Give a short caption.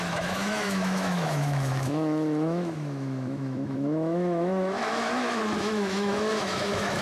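Rally cars driven flat out on a stage, one after another: engines revving hard, the pitch climbing and dropping sharply again and again with gear changes and lifts off the throttle, with tyres skidding on the tarmac.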